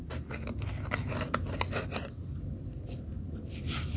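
Paper napkin rubbing and dabbing against an acrylic nail to clear filing dust: faint, irregular scratchy rustling and small clicks over a low steady hum.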